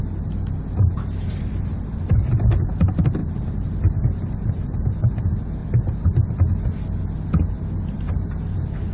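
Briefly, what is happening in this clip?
Computer keyboard being typed on in short runs of muffled key taps, over a steady low electrical hum.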